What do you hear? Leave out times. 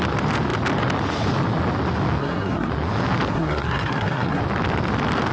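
Wind buffeting a microphone moving at skating speed, over the rolling hiss of inline speed-skate wheels on wet asphalt.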